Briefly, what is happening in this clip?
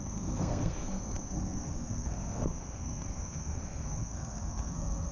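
Insects trilling steadily at a high pitch.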